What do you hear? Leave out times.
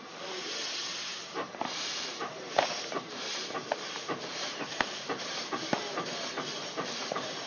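Steam traction engine starting to pull under belt: its exhaust chuffs begin as a few widely spaced puffs and quicken into a steady, rapid beat, over a continuous hiss of steam.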